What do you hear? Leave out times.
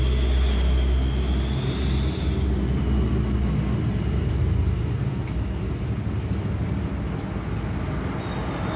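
A motor running steadily with a low hum.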